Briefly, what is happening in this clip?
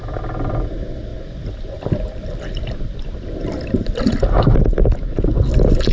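Water splashing and sloshing around a spearfisher's camera in the water, in uneven bursts.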